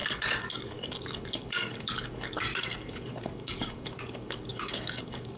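Fork clinking and scraping against a plate while picking up greens: irregular light clicks and taps, a few a second.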